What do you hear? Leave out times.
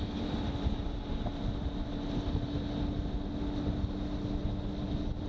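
Motorcycle engine running steadily at a road cruise.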